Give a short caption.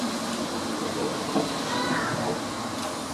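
Paris Métro MP 73 rubber-tyred train running along a viaduct, heard from the driver's cab.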